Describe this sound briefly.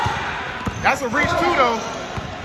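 A basketball being dribbled on a gym floor, with repeated thumps, under the voices of players and spectators calling out.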